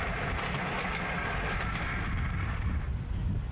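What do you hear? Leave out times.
Ride-on miniature locomotive passing close by, sounding its whistle.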